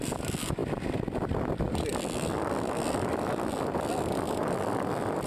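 Wind buffeting the microphone on an open boat at sea: a steady low rush, gustier in the first couple of seconds.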